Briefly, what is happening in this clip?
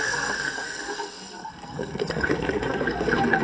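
A scuba diver breathing through a regulator: a short hiss on each inhalation.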